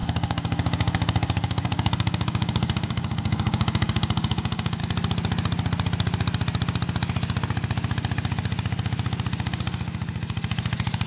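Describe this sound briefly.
Single-cylinder diesel engine of a two-wheel walking tractor running steadily and loud under load as it pulls a disc plough through soil.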